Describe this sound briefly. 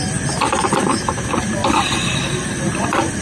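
Plastic toy cars being handled and shifted about in a cardboard box.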